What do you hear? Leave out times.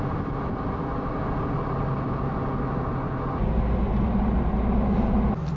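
Car driving on a country road, heard from inside the cabin: a steady hum of engine and tyres.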